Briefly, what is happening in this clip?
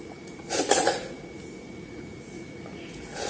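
Three short wet slurps as milk-soaked bread is sucked in from the hand and bowl, with a faint clink of the glass bowl in between.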